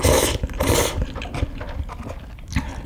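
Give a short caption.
Close-miked slurping of instant noodles.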